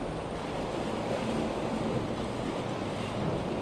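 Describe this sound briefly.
Waves and wind noise on the microphone, with boat engines running faintly underneath.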